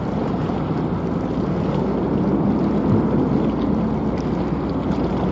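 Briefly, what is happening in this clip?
Steady low rumble of a passing container ship's engine and hull moving through the water, with a faint constant hum.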